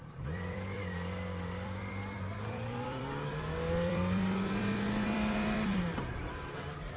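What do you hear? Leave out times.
Motorcycle engine idling.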